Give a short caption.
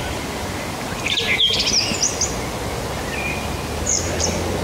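Several songbirds singing and calling in short, scattered phrases of chirps and trills, with a faint low hum underneath.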